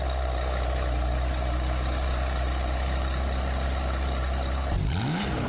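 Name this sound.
car exhaust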